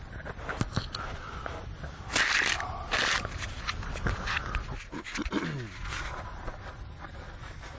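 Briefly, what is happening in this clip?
Handling noise on the small onboard camera's built-in microphone as the crashed RC helicopter's camera rig is picked up and carried: fingers and clothing rubbing and scraping over it.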